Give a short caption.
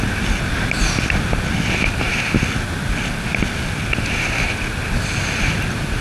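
Air rushing past in paraglider flight, buffeting the microphone with a steady low rumble, with scattered short ticks.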